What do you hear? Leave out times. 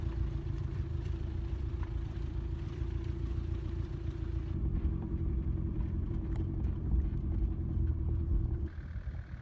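Off-road 4x4 engine running in a run of short cut-together clips.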